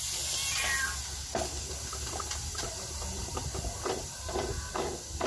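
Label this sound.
steam cleaner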